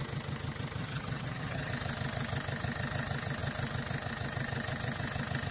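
Peugeot Expert van's engine idling steadily with an even, regular beat.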